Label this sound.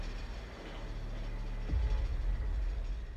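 rumble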